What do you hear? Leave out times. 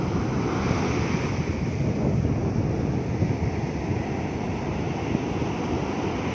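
Small waves breaking and washing up a sandy beach, the foam hissing as each one runs in and draws back, with wind buffeting the microphone.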